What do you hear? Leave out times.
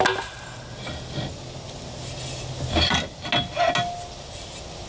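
A few scattered knocks and clunks as a stainless steel three-blade propeller is worked off an outboard's splined propeller shaft and the wooden 2x4 block that held it comes away.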